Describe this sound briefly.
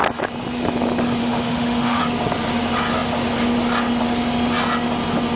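Fishing boat's engine and pot-hauling machinery running steadily, with sharp clanks and knocks as crab pots come aboard.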